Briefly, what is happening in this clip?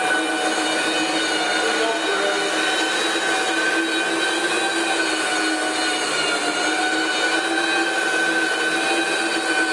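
Host Liberator dry-extraction machine with red scrub brushes running steadily while it is pushed across a tile floor through piles of Host cleaning compound.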